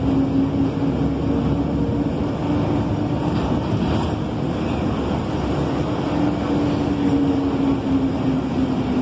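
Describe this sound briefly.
MTA S79 city bus driving, heard from inside the cabin: steady engine and road noise with a droning tone that slowly rises and falls as the bus speeds up and slows.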